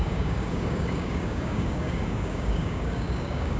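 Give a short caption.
Steady low rumble of a subway train approaching in the distance along elevated tracks.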